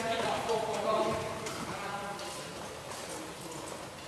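Voices calling out in an echoing sports hall, loudest in the first second or so and fading after that, with a few scattered knocks from play on the wooden court.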